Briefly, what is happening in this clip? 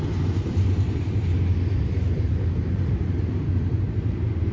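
Double-stack intermodal well cars of a freight train rolling past close by: a steady, loud rumble of steel wheels on rail.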